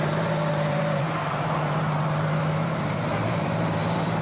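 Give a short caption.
A bus's diesel engine running close by, over steady road-traffic hiss.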